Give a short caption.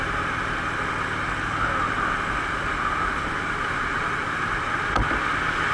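Harley-Davidson SuperLow riding steadily in traffic: a constant rush of wind and road noise over the engine.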